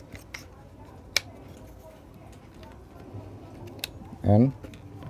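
A few small, sharp plastic clicks and light handling as a DR-E18 DC coupler dummy battery is seated in a Canon T6i's battery compartment and the compartment door is latched shut; the sharpest click comes a little under one and a half seconds in.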